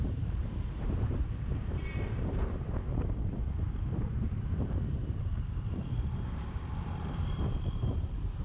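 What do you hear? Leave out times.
Wind rushing over the camera microphone on a moving motorcycle, with engine and road-traffic noise beneath it. Vehicle horns sound several times.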